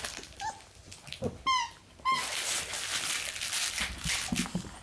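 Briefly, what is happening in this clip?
Labradoodle puppies at play give short, high yips and whimpers now and then.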